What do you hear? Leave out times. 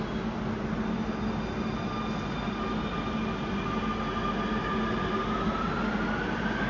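Barcelona Metro Line 9 train pulling out of the station, heard from the platform over a steady rumble.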